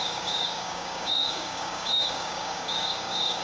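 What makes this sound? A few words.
whistle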